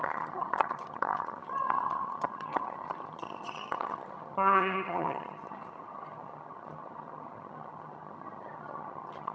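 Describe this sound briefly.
Hard-court tennis doubles rally.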